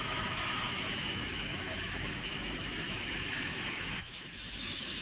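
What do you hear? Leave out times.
Machinery of a gas cylinder production line running steadily, with an automatic roll stamping machine handling steel cylinders.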